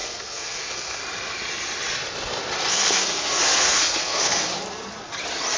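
Electric RC car on a 4S LiPo battery driving fast on loose gravel, its motor whine and the tyres on the gravel growing loudest as it passes close, about two and a half to four and a half seconds in.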